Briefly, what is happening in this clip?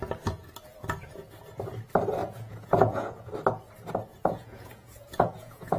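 Irregular clicks, taps and scraping of a tool and metal and plastic drain fittings being worked in a bathtub drain opening.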